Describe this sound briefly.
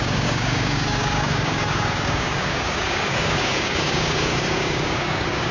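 Street traffic noise from motor scooters and cars passing, a steady wash of engines and tyres that swells and fades as they go by. It grows quieter in the latter part.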